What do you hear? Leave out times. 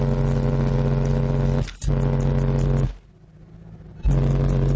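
Two 12-inch Pioneer TS-W306C car subwoofers playing a loud, sustained low bass note.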